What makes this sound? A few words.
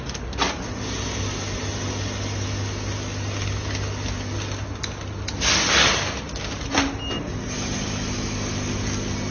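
filling machine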